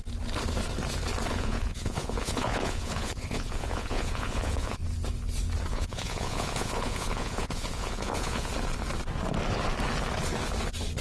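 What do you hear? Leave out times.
Reformed gym chalk blocks crunching and crumbling as they are squeezed and crushed by hand: a dense, irregular run of crunches and crackles with a few sharper snaps, over a steady low hum.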